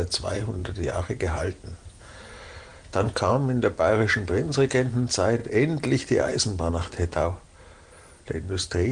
bei tettau - im tettautal
Produktion: Deutschlandradio Kultur/Norddeutscher Rundfunk 2009